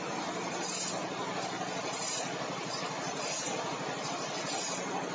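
Automatic band saw blade sharpening machine grinding the teeth of a sawmill band saw blade: a steady motor hum with a short, high grinding hiss each time the abrasive wheel drops into a tooth, repeating about every two-thirds of a second.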